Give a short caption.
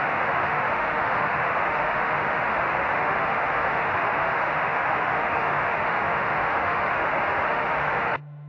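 Radio static from a fire-dispatch scanner feed.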